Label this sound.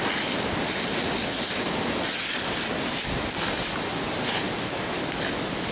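footsteps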